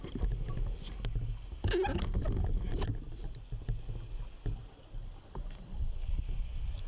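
Underwater noise through a camera housing: a steady low rumble of moving water, with a bubbling burst about two seconds in and a few scattered clicks.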